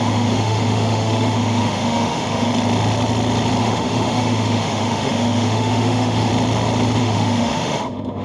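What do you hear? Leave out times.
Electric sewing machine stitching free-hand embroidery, running steadily with a constant hum.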